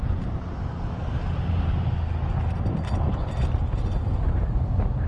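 Wind buffeting the microphone of a camera on a bicycle riding fast downhill, a steady low rumble mixed with road traffic going by. A few sharp clicks come about two and a half to three and a half seconds in.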